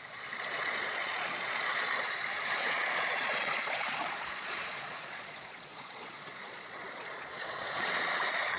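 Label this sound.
waves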